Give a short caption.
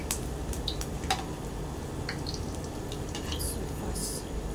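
Flour-battered jackfruit pieces deep-frying in oil in a metal wok, a steady sizzle, with a slotted metal spatula clinking and scraping against the pan every so often.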